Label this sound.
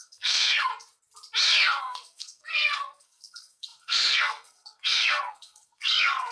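kitten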